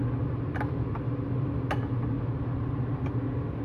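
A metal spoon clinking lightly against a ceramic bowl a few times while stirring thick oat porridge made with milk, over a steady low hum.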